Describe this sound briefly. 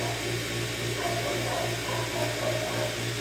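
A steady low electrical hum, with short animal calls breaking in now and then.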